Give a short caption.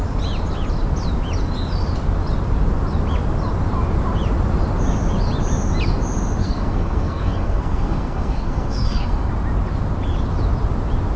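Small birds chirping and singing in short repeated phrases over a steady background hiss.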